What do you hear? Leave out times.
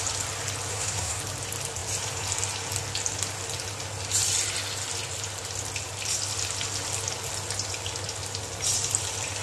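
Chicken pakoras deep-frying in hot oil in a kadai: a steady sizzle that flares louder several times as more battered pieces are dropped in. A steady low hum runs underneath.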